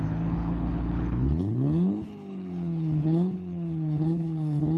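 Honda Civic EJ9 engine through its freshly fitted custom exhaust, revved by hand while parked: held steady at first, then a quick rev up about one and a half seconds in, followed by several short throttle blips, the pitch rising and falling each time.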